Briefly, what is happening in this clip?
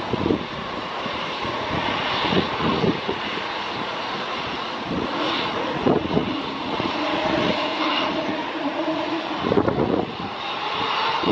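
Jet airliner engines running at the runway, a steady loud rumble with many short low thumps.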